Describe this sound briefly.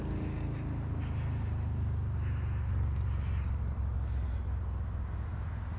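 A motor engine passing at a distance.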